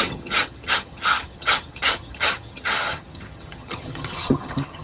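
Paintbrush stroking on watercolour paper: about nine soft, evenly spaced scratchy strokes, roughly two or three a second, stopping a little past halfway. A few soft knocks and a click follow near the end.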